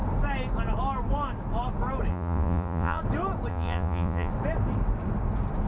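Steady low drone of a van's engine and tyres at highway speed, heard inside the cab, with a man talking over it.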